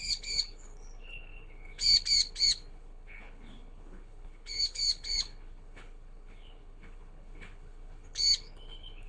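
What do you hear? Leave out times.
Bar-winged prinia (ciblek) calling: five loud bursts of two to four quick, ringing notes each, with a few faint short chirps between them.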